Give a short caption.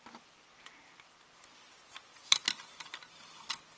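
Small LEGO car being handled on a wooden floor: irregular sharp plastic clicks and taps, some in quick clusters, with a few quiet stretches between them.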